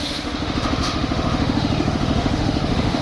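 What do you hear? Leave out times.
Engine-driven home-built circular saw bench running steadily while its blade rips a johar log lengthwise. The high cutting sound swells and eases a few times as the log is fed through the blade.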